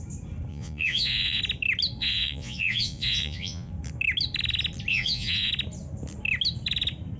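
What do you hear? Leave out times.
Ashy tailorbird calling.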